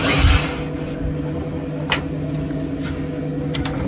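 Wood lathe running steadily with a low, even hum; a brief hiss at the start and a few light clicks over it.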